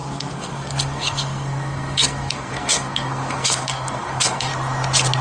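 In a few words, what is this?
knife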